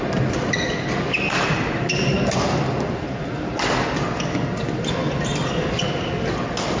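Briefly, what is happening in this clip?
Badminton hall ambience: irregular sharp racket-on-shuttlecock hits and brief shoe squeaks from several courts over a background murmur of voices, in a large gym.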